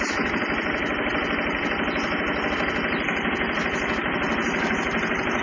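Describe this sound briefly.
Singer 2250 electric sewing machine running steadily at speed, sewing a row of stitches through fabric.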